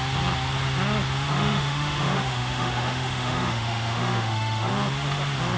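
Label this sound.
duck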